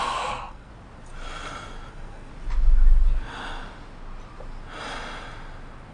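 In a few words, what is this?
person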